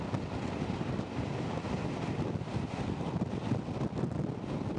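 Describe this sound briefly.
Steam-hauled train running at speed, heard from an open carriage window, with heavy wind buffeting the microphone.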